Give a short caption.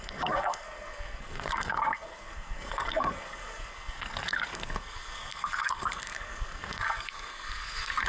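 Water heard through a camera held underwater in a swimming pool: a muffled rushing and gurgling.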